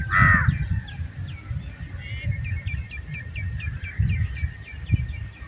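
Birds calling: two harsh, caw-like calls about half a second apart at the start, then a quick run of short, high, falling notes a few times a second. Gusts of wind rumble on the microphone.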